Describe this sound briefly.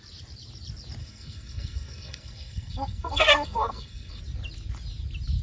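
Chickens clucking now and then as they forage, in short separate calls.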